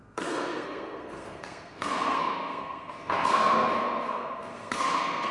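Pickleball rally: four sharp pops of paddles hitting the ball, about a second and a half apart, each one ringing on in the echo of a large hall.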